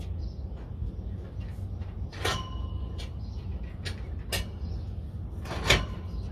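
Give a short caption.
Bungee-cord hooks and the stretched tarp knocking against a carport's metal pipe frame.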